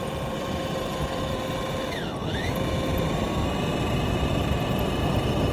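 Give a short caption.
Scale RC rock crawlers' electric motors and gear drives whining as they crawl through loose sand, the pitch wandering with the throttle.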